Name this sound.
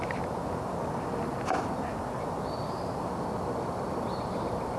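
knock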